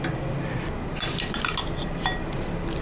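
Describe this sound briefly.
A heavy wok knocking down onto a gas burner.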